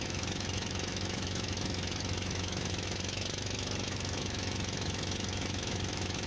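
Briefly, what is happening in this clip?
Outrigger boat's engine running loud and steady under way, a constant low drone that holds the same speed throughout.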